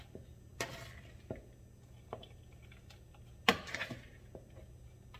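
Scattered soft clicks and rustles of shredded cabbage being scooped and packed into a measuring cup, with the sharpest knock about three and a half seconds in.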